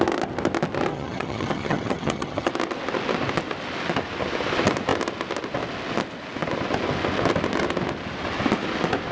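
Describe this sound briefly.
Aerial fireworks display: shells bursting in a dense, unbroken run of sharp bangs and crackle.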